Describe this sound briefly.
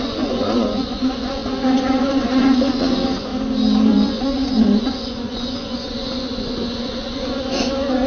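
Many bees buzzing close to the microphone inside a hollow tree trunk: a steady drone with the pitch wavering as individual bees fly near and away. The bees are trapped in the trunk and trying to get out.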